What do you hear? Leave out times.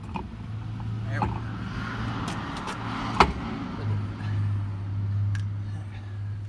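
Metal lug nuts clinking as they are threaded by hand onto the wheel studs of a steel temporary spare wheel, with a sharp knock as the wheel is worked onto the hub.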